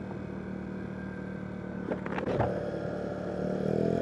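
Kymco Agility 50 scooter engine running at low revs on a dirt path, with a sharp knock about two and a half seconds in; near the end the engine note rises as it picks up.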